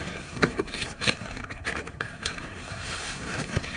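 Hands handling a cardboard delivery box: irregular light taps, scrapes and crinkles of fingers on the cardboard and its packaging.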